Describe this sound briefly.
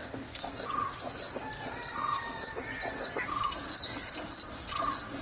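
Stone roller scraping and knocking across a flat grinding stone as grated coconut is ground by hand, in short repeated strokes.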